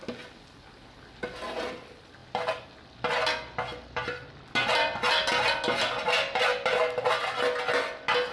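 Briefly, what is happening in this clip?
A spoon scraping fried sausage slices out of an enamel skillet into an enamel pot, with quick runs of scrapes and clanks of enamelware ringing against each other.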